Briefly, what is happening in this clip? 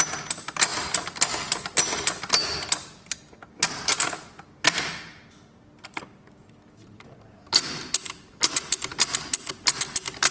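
Rapid metallic clicking and ratcheting from a Quaife QKE9E sequential gearbox's selector mechanism as it is worked through the gears with a test lever.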